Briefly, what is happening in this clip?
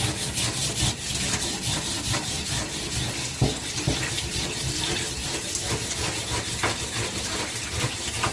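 Tap water running steadily into a stainless-steel sink while a burdock root is rubbed and scrubbed clean under the stream, with a few light knocks against the sink.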